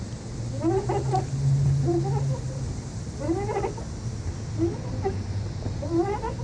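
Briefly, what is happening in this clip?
Playground swing's metal chain hangers squeaking in a regular rhythm as the swing goes back and forth.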